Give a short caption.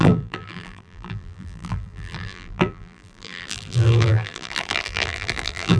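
Light metallic clinks and knocks of chainsaw engine parts, the piston and crankcase, being handled and set down on a workbench.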